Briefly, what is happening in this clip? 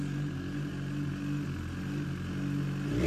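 BMW S1000RR inline-four idling steadily.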